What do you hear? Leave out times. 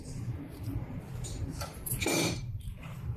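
Handling of an Epson i3200 printhead and its flat ribbon cable: scattered light plastic clicks and rustles as the cable is fitted into the head's connector.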